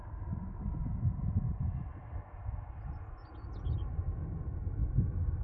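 Wind buffeting the camera microphone: a low, uneven rumble that eases briefly in the middle. A bird chirps a few times about three to four seconds in.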